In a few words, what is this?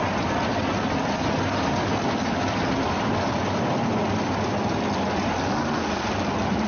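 drag car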